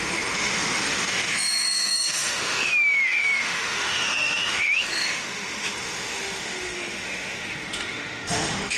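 Aluminium tubing being cut and handled at a cut-off saw. A rushing noise comes first, then metallic clinks and ringing, squealing scrapes of tube on metal, and a single sharp clank about eight and a half seconds in.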